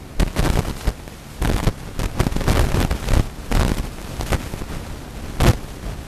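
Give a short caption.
Irregular rustling and crackling.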